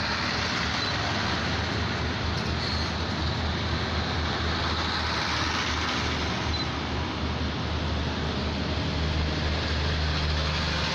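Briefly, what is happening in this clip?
Passenger coaches of a Thai special express train rolling past along the platform.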